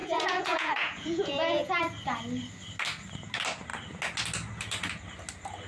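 Children clapping their hands and calling out. Their voices fill the first half, with a fast wavering run of sound about one and a half seconds in, then a handful of single sharp hand claps.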